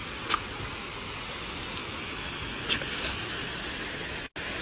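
Garden hose spray nozzle hissing steadily as it sprays a jet of water across a lawn, with two brief sharp sounds about half a second and three seconds in. The sound cuts out abruptly near the end.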